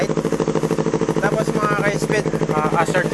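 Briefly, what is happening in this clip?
Yamaha R3's parallel-twin engine idling steadily through an SC Project exhaust canister, at an even pitch with no revs.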